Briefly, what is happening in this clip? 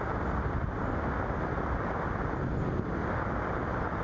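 Steady, loud rush of wind and road noise from a motorcycle ride at cruising speed, heard from a camera on the rider's helmet, with the 2015 Yamaha FZ-07's parallel-twin engine running underneath. The sound is muffled, with little treble.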